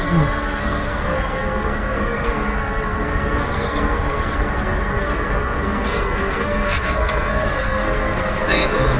Ormeau Park
Laying down by the tree
United Kingdom, European Union